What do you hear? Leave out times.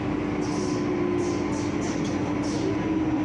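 MTR Tsuen Wan line M-Train electric multiple unit running.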